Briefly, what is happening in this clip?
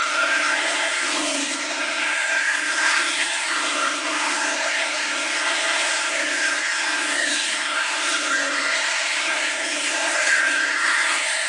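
Several control-line combat model aircraft with small diesel engines running together, their overlapping engine notes rising and falling in pitch over and over as the models circle the pilots.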